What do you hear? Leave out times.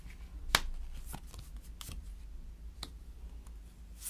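Tarot cards being laid down one by one on a tabletop: a string of light taps and slaps at irregular intervals, with a little soft sliding of card on card.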